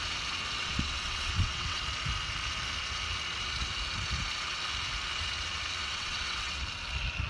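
DeWalt rotary polisher driving a small polishing pad through a flex-shaft attachment, running with a steady whine as it spreads polish over a car wheel. The whine dies away just before the end.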